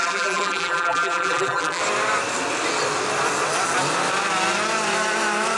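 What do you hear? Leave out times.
A pack of touring cars of up to 1600 cc racing on a dirt autocross track. Several engines rev at once, their pitches rising and falling and overlapping.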